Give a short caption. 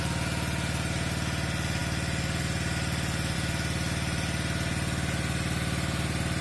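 Small petrol-engined portable water pump running steadily, drawing water out of the excavated pool through its suction hose.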